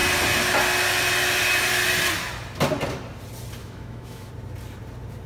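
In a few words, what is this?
hair dryer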